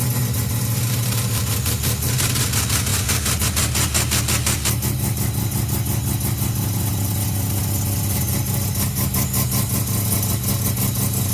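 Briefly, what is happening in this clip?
Full-bridgeport 12A rotary engine fed by a Holley 650 carburettor idling with a rapid pulsing beat.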